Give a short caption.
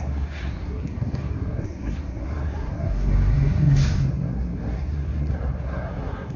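Newborn puppies whimpering and squeaking again and again in short, thin, high cries as they nurse, over the mother dog's fast panting.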